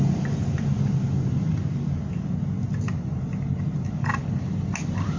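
Scattered small clicks and taps from handling the amplifier board and its cables, over a steady low hum.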